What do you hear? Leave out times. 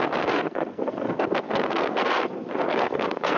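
Wind buffeting the camera microphone: a loud, continuous rush that swells and drops in gusts.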